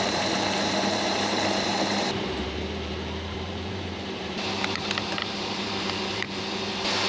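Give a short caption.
Service-station fuel dispenser pumping diesel into a car's tank: a steady motor hum with the rush of fuel through the nozzle.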